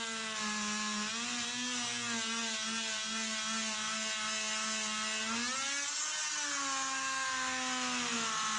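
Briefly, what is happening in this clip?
Corded oscillating multi-tool running with a steady whine as its blade cuts an angled scarf into a 7/8-inch wooden hull plank.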